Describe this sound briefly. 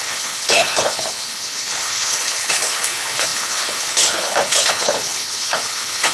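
Metal spatula scraping and knocking against a metal kadhai as fried potatoes and oysters are stir-fried (bhuna) in a dry spice masala, over a steady sizzle.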